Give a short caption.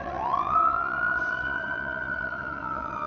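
Fire truck siren wailing.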